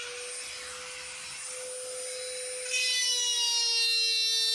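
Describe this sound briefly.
Dremel rotary tool with a drill bit running at a steady high-pitched whine as it cuts around the old spark plug tube gasket in a plastic valve cover.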